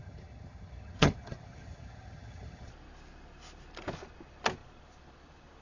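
A car door of an Audi RS5 Sportback shutting with one heavy thump about a second in, followed by a couple of lighter knocks a few seconds later, over a steady low rumble. A chime tone from the car starts right at the end.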